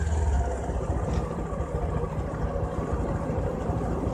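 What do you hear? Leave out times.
Bajaj Discover 150F's single-cylinder engine running steadily under way, under a haze of wind and road noise.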